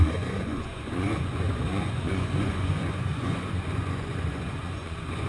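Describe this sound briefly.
Dirt bike engine revving up and dropping back again and again as it is ridden around a dirt track, with wind noise and a few sharp knocks from bumps.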